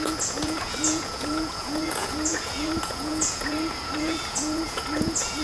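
Forest ambience: a short low note repeated steadily about twice a second, over a steady high insect drone and faint high chirps. One sharp click comes just after the start.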